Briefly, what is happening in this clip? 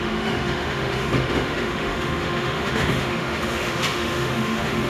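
Office multifunction colour copier running as it prints a copy: a steady mechanical hum with a few steady tones in it.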